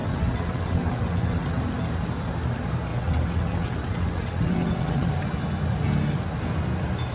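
Crickets chirping: a continuous high trill with a separate chirp repeating about twice a second, over a low background rumble.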